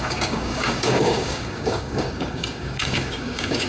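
Irregular clicks and knocks of plastic and metal parts being handled: a graphics card and its 8-pin and 6-pin power cables being fitted inside a PC case, with a louder rustling knock about a second in.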